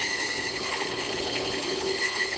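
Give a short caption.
A few knocks as the wooden workpiece is set on the table.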